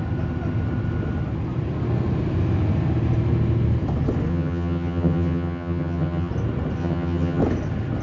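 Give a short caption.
Cummins ISL9 diesel of a 2010 NABI 40-ft transit bus, heard from on board, running steadily under way with a few faint whining tones.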